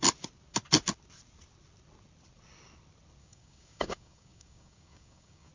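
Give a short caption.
Small hand clamps being handled and fitted onto a plywood box: scattered sharp clicks and clacks of clamp parts against each other and the wood, in short clusters with pauses between.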